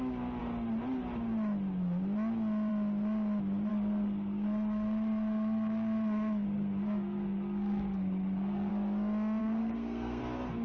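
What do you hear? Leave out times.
Honda DC2 Integra's built four-cylinder engine (B18C2 block with a B16A2 head and TODA cams) heard from inside the cabin, driven hard, its pitch rising under throttle and dropping sharply a few times as revs fall.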